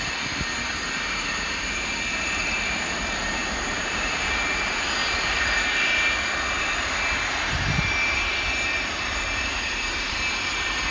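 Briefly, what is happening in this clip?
An IAI Kfir C.2's General Electric J79-J1E turbojet running on the ground.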